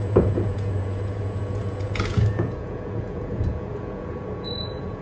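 An induction hob is running with a steady low hum and faint whine while an oiled pan heats on it. A few light clicks and knocks come about half a second and two seconds in, and a brief high tone sounds near the end.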